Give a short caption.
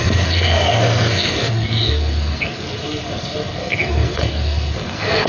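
Insects buzzing in a steady high-pitched drone.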